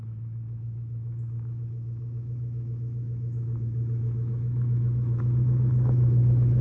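Chevrolet Silverado pickup towing a utility trailer, its engine humming steadily at low speed on gravel and growing louder as it approaches and passes, with a few scattered sharp ticks.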